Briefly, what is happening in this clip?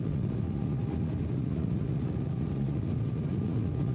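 Steady cabin noise of an Embraer E190 airliner climbing out after takeoff: a low, even rumble of its two GE CF34 turbofan engines and airflow, with faint steady whine tones above it.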